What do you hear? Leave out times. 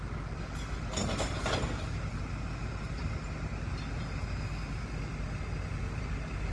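Steady low rumble of heavy diesel machinery running on a construction site.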